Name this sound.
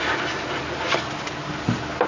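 packaging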